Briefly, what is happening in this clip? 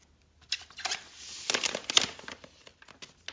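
Thin clear plastic protective film peeled off the back of an iPad.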